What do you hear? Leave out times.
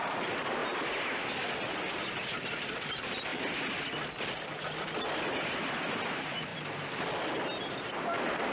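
Rifle and machine-gun fire crackling over the steady, dense noise of a bulldozer's engine and tracks.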